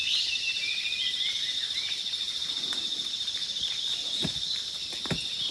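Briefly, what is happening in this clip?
A steady, high-pitched insect chorus.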